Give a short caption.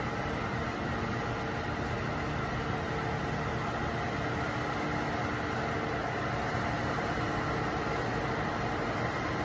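Steady drone of a billet heating furnace line running.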